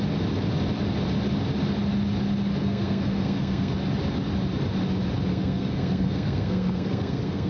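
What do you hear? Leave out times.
Cabin noise inside an Embraer E190 jet airliner taxiing, its GE CF34 turbofan engines running steadily at taxi power. Through it runs a steady low hum, with a faint high whine above.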